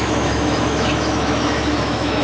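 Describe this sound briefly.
Steady background hum and noise, with a thin high whine slowly falling in pitch and a few faint chirps of birds.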